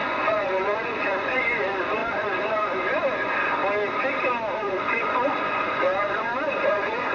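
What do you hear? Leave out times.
Galaxy DX2547 AM/SSB CB base station receiving through its speaker: steady static hiss with faint, garbled distant voices and warbling signals coming and going as the channels are stepped through.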